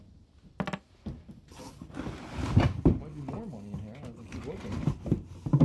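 People talking in a small room, with a quick cluster of clicks and rattles about half a second in from objects being handled.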